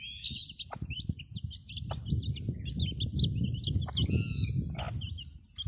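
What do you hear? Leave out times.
Young desi chicks peeping constantly in quick, high chirps.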